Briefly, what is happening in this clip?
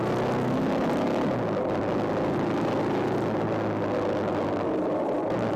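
Yamaha XT motorcycle engine running under way.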